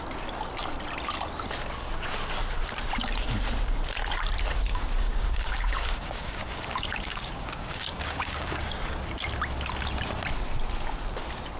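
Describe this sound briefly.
Ponytail radishes being washed by rubber-gloved hands in a basin of water: water sloshing and trickling, with scattered short splashes as the radishes are rubbed and lifted.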